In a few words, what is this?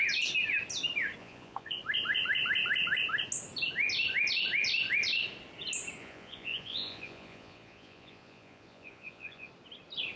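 bird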